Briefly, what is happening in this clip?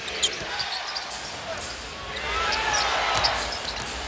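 Live arena sound of a basketball game: a basketball bouncing on the hardwood court over steady crowd noise.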